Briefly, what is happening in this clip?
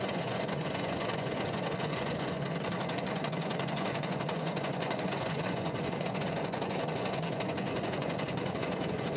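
Switchback wooden roller coaster train rattling steadily on its track, a rapid continuous clatter with a faint high whine over it.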